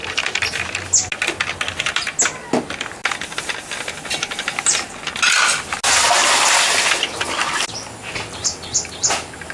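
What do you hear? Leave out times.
Irregular small clicks and taps of plastic and metal parts being handled and fitted on a toy M16 rifle, with a small screwdriver at work at the receiver.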